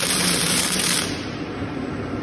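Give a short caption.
Robot arc-welding torch (wire-fed, MIG-type) welding steel plate.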